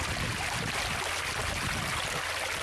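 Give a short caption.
Steady rushing hiss of flowing creek water, with a few low rumbles now and then.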